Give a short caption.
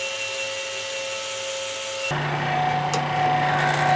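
Two-stage vacuum pump running steadily as it pulls a vacuum on the oven chamber.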